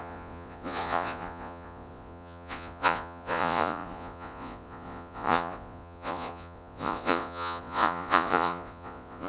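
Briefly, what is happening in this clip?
Irregular scraping and rubbing in short bursts, with a few sharp knocks among them.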